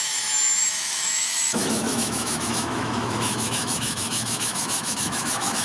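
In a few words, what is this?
angle grinder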